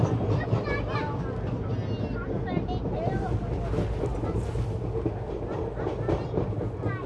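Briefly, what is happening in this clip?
Indian Railways ICF passenger coach running at speed, its wheels clattering over the rail joints in a steady run of clicks under the rumble of the bogies and rushing air at the open window.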